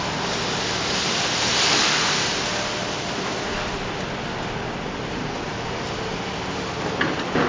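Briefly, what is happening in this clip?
Large excavator demolishing concrete: the engine runs steadily.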